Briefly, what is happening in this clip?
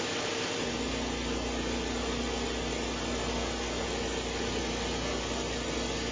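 Large horizontal CNC machining centre running.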